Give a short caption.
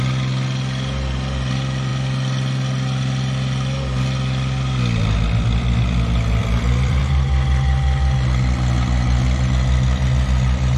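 Construction machine's diesel engine running steadily.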